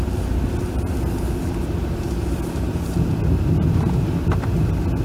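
2020 Jeep Gladiator's tyres growling and crunching over packed snow as it creeps along, under the low steady run of its engine, heard from inside the cab.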